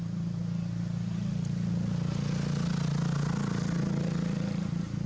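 A motor vehicle engine running steadily, swelling louder and then easing off, as a vehicle passing does.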